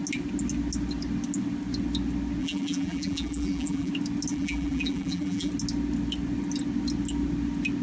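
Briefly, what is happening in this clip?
Steady low hum of an aquarium pump with a slow throb underneath, and many faint scattered ticks and drips of water.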